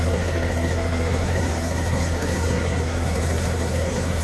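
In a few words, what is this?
tractor engine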